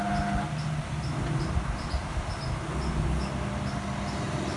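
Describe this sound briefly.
Steady low hum from the grid-dip oscillator's old mains power-supply transformer.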